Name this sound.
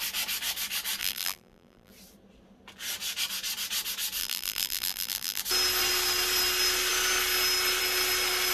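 sanding, drill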